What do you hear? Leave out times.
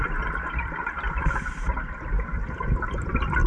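Underwater sound through a camera housing: scuba regulator bubbles gurgling, with irregular knocks and a steady high hum underneath.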